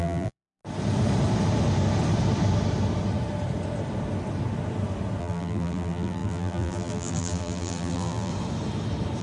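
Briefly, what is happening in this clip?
Airliner cabin noise heard from a window seat: a steady low rumble of jet engines and airflow with a faint steady tone.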